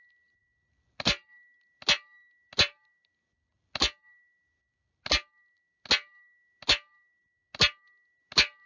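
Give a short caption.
Sixteen subsonic .22 Short rounds from a Winchester Model 74 semi-automatic rifle striking the metal target panel, heard at the target.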